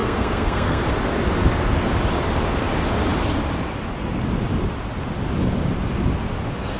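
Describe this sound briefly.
Steady city street ambience.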